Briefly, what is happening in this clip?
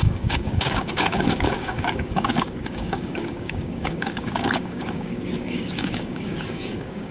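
Close handling noises of a small hooked fish being taken off the line by hand.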